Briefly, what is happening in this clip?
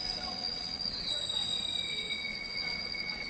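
Train wheels squealing against the rails: several high, steady screeching tones that overlap and drift slightly in pitch.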